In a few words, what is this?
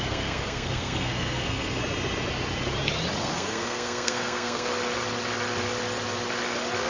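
facial device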